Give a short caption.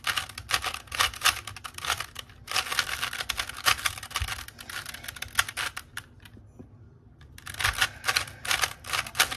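Plastic 3x3 puzzle cube being turned by hand during a solve.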